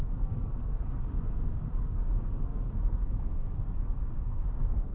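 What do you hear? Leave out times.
2023 Chevrolet Tahoe Premier with its 5.3 L V8 driving along: a steady low rumble of engine and road noise.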